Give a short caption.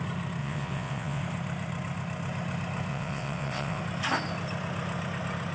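Diesel farm tractor engine idling steadily.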